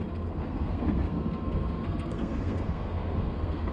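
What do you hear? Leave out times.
Plow truck running steadily, a continuous low engine and road rumble.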